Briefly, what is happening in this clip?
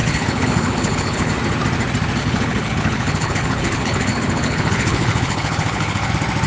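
Small engine idling steadily.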